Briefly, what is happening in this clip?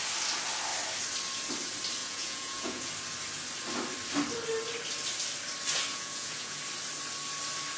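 Water spraying and hissing in a tiled shower cubicle from a 'Human Wash' body-washing machine as its motorised rotating brush scrubs a man, with a steady thin whine over the water and a few soft knocks.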